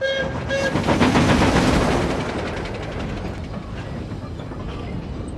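A mail train passing over a level crossing: two short toots, then the rumble and clatter of its wheels, loudest about one and a half seconds in and slowly fading.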